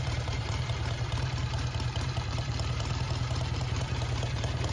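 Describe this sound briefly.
1960 BSA A10 Super Rocket's 650 cc air-cooled parallel-twin engine running at a steady idle.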